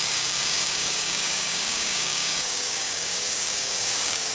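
Metal lathe machining a spinning steel shaft: a drill bit boring into it, then a turning tool cutting metal. The sound changes abruptly about two and a half seconds in, when a thin high whine appears.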